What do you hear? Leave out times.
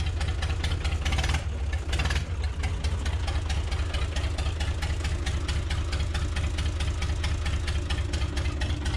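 UTB U445 tractor's diesel engine running steadily at idle, heard loud and close from the driver's seat.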